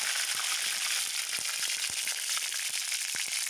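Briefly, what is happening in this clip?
Curry leaves dropped into hot oil with popped mustard seeds in a kadai, setting off a sudden loud sizzle that carries on steadily with many scattered crackles and pops.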